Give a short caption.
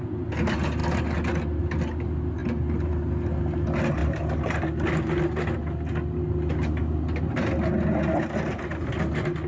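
Caterpillar mini excavator's diesel engine running steadily under load while its bucket scrapes, cracks and crunches through broken concrete slab and dirt, with many short irregular impacts.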